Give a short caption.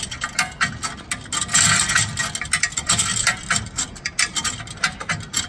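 Hand-cranked come-along (ratchet cable puller) being worked under heavy load, its pawl clicking in quick runs with each stroke of the handle as it drags a bus engine out on its cradle.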